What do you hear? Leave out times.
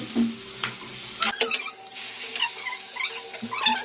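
Sliced onions, garlic and chicken liver sizzling in a hot oiled nonstick wok, with a spatula stirring and scraping the pan in short clicks and scrapes.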